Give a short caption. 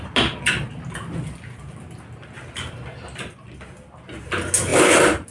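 Close-miked eating by hand: short wet clicks and smacks of fingers working rice and curry and of chewing.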